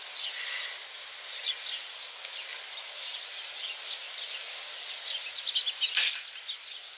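Hoyt RX1 compound bow being shot: after a quiet hold at full draw, the string and limbs let off a single sharp snap on release about six seconds in. It is a clean shot that sounded really good. Faint chirping sits over a steady outdoor hiss.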